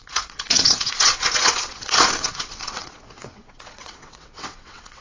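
Foil wrapper of a trading-card pack crinkling and crackling as it is peeled open by hand, dying down to faint rustles after about three seconds.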